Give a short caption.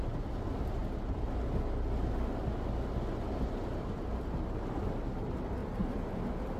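Heavy rain and a car driving on a waterlogged road: a steady rushing of rain and wet tyres over a low engine rumble.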